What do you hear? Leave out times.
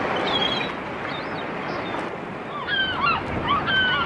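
Beach ambience.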